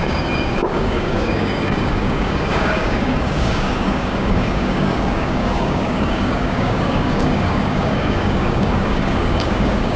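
Street ambience dominated by a steady low rumble of traffic, with a sharp knock about half a second in and a smaller one a second later.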